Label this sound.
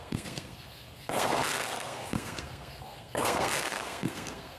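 fireworks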